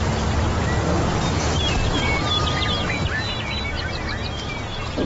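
Rural outdoor ambience: a low steady rumble with scattered short bird chirps that begin about one and a half seconds in, and a single sharp click near the same moment.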